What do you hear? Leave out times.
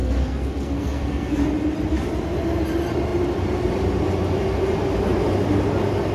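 MTR Island Line M-Train (Metro Cammell EMU) heard from inside the car as it slows along the platform and stands at the station: a steady low rumble.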